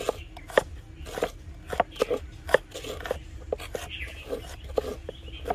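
Two kitchen knives slicing red onions and shallots on wooden cutting boards: irregular sharp knocks of the blades hitting the boards, about two or three a second, with the crunch of the onion being cut.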